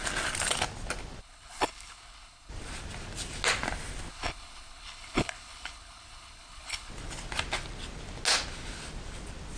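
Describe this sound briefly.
Hands handling a leather wallet: soft leather rustling and flapping.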